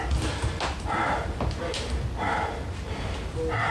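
A man breathing hard from exertion in a slow, even rhythm, four breaths about a second and a quarter apart. Two faint clicks come in the first two seconds.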